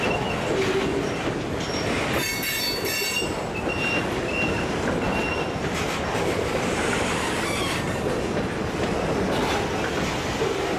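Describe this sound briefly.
Freight train boxcars rolling past close by: the steady rumble and clatter of steel wheels over the rails. High wheel squeals come and go.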